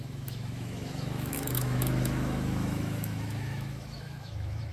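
A motor vehicle's engine hum swells, passing close, and fades again after a few seconds, with a few faint clicks of hands working on the graft.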